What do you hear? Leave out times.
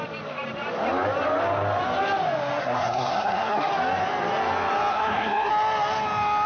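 Several racing sidecar engines running hard together, their pitch rising and falling as they accelerate out of the bends and ease off into them.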